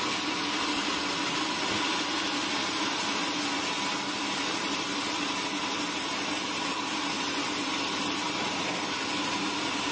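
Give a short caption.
Vertical band sawmill running steadily as its blade cuts a long slab from a hardwood log, a constant mechanical hum with a steady whine under it.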